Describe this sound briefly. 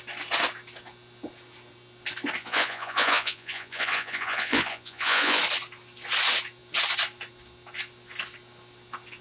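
Disposable plastic piping bag crinkling and rustling in irregular bursts as it is filled with icing by hand.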